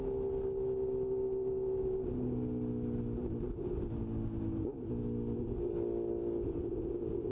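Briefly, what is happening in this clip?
Honda CB1000 inline-four motorcycle engine under way: the pitch climbs under throttle and drops sharply at each gear change.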